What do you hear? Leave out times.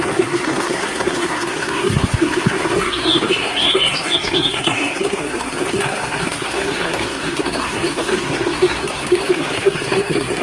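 Water running steadily over a small weir or sluice into a pond, a continuous rushing trickle.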